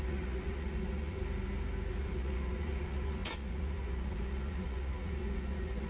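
A steady droning hum, like a motor running, with one sharp snap a little past halfway.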